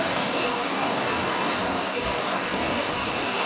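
Jet airliner engines running: a steady rushing noise with a faint, constant high whine.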